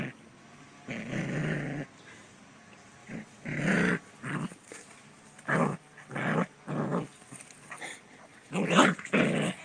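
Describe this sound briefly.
Puppy growling in short, irregular bursts while play-fighting with a cat.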